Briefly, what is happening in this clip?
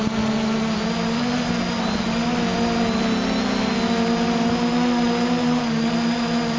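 Quadcopter drone's electric motors and propellers humming steadily, as heard from its onboard camera, the pitch wavering slightly as it holds and turns.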